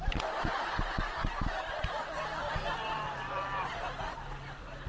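Several people laughing and calling out, over a steady low engine hum from the jet ski. A sharp knock comes just after the start, followed by a quick run of low thumps over the next second or so.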